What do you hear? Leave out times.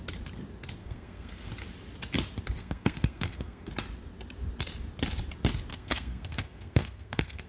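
Yellow autumn leaves on twigs handled and turned close to a microphone, giving irregular crisp rustles and small crackles.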